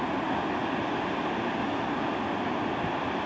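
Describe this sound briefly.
Pacific Ocean surf breaking on a sandy beach: a steady, even rushing of waves with no single breaker standing out.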